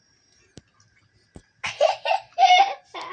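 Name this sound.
child laughter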